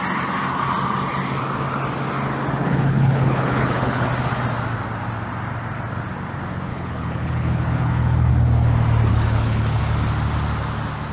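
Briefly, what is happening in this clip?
Motor vehicles on a road.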